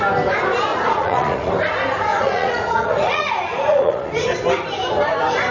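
Overlapping chatter of several people, children's voices among them, with a high voice rising sharply about three seconds in.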